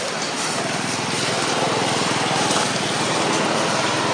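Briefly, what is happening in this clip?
An engine running steadily.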